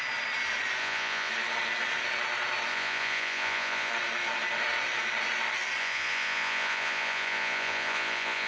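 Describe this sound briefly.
A power tool running steadily under load as it cuts into an oxygen tank, its whine wavering slowly up and down.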